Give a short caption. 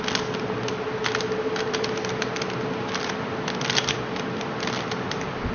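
Plastic clicks of a stickerless 3x3 Rubik's cube as its layers are turned by hand through an algorithm, the clicks coming irregularly, a few at a time, as each face snaps round.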